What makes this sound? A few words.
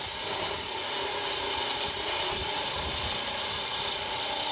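angle grinder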